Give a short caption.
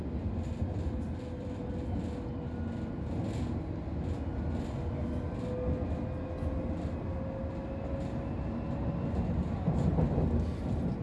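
London Underground District line train running between stations, heard from inside the carriage: a steady rumble of wheels on the track with a faint whine that slowly shifts in pitch. Several louder clattering stretches come as the wheels pass over rail joints.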